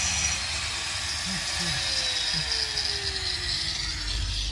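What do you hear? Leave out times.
Electric angle grinder cutting metal.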